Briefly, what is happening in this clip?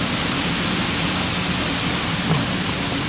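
Steady rushing background noise with a low hum underneath.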